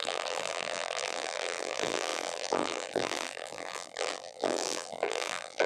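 Paneer bhurji masala simmering in a pan with a steady bubbling hiss. From about one and a half seconds in, a wooden spatula stirs it, with a series of scrapes and knocks against the pan.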